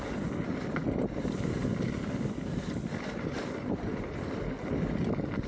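Steady wind rumble on the microphone of a mountain biker riding down a dirt trail. It is mixed with many small knocks and rattles from the bike rolling over rough ground.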